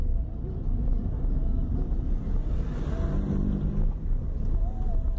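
Car driving through town, heard from inside the cabin: a steady rumble of engine and road noise.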